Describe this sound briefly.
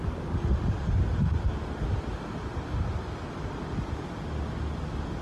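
Steady low background rumble of road traffic at a level crossing with the barriers down, with no crossing alarm or train heard.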